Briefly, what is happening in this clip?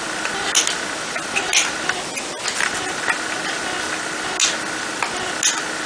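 Small pointed parchment-craft scissors snipping parchment paper.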